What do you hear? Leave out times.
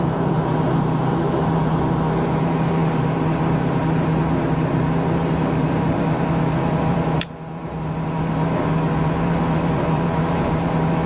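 Bombardier Q400's Pratt & Whitney PW150A turboprop and six-bladed propeller running at taxi power, heard inside the cabin as a steady drone with a strong low hum.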